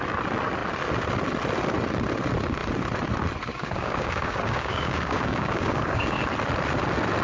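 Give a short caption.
Steady road and wind noise of a moving vehicle.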